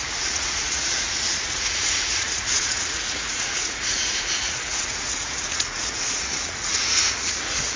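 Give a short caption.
Wind on a phone microphone in a snowstorm, a steady low rush with a high hiss, with soft rustling and scattered light crackles.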